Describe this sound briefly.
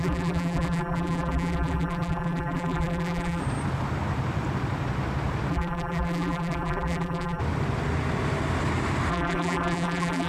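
Road traffic on a busy city street: a steady wash of cars driving past.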